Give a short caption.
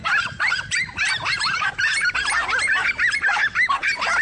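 Several dogs barking and yelping without pause, their barks overlapping into a constant din.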